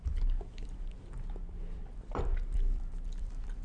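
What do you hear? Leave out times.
Close-miked chewing of pancake, mixed with short clicks and scrapes of a knife and fork cutting a pancake on a wooden board.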